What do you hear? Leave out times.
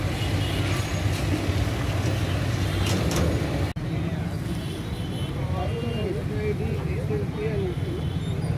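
Diesel engines of heavy demolition excavators running steadily, with concrete breaking.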